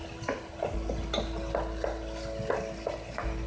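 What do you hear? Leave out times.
Wooden spoon stirring and tossing chopped vegetables and meat in a hot nonstick pot as they stir-fry.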